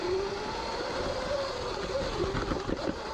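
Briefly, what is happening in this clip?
Sur-Ron X electric dirt bike riding rough single track: the electric motor's whine rises and falls with throttle and speed over steady rushing trail noise, with occasional knocks and rattles as the bike hits bumps.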